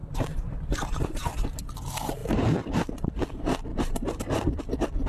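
Close-miked crunching and chewing of a mouthful of crumbly food, a rapid, dense run of crisp crackles with no pause.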